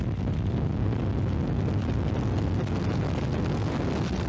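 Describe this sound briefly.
Tornado winds rushing past at close range, a loud steady low rumble with heavy wind buffeting on the camcorder microphone; it sounded like a freight train as it passed just overhead.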